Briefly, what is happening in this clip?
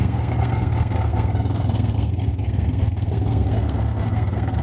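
Chevrolet Nova drag car's engine idling loud and close, steady and deep.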